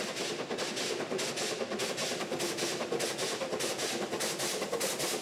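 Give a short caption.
Steam locomotive hauling a passenger train.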